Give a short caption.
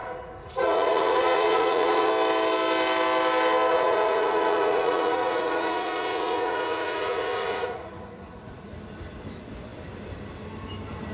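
A Norfolk Southern diesel freight locomotive's multi-note air horn blows the grade-crossing signal: two long blasts, a short one and a final long one.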